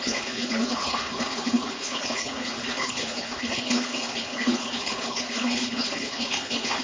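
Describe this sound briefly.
Water bubbling and splashing steadily in a goldfish aquarium, over a constant low hum.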